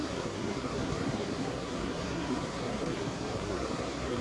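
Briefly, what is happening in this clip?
Steady, even rushing of water from the waterfall, with no breaks.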